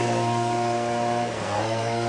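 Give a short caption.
Handheld gas leaf blower's 26cc two-stroke engine running.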